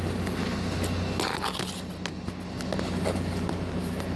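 Wheel loader diesel engine idling with a steady low hum. A few sharp clicks and knocks over it, a cluster about one and a half seconds in and two more near the end.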